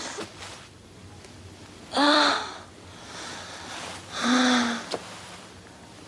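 A woman sobbing: two cries of about half a second each, each falling in pitch, with breathy gasps around them.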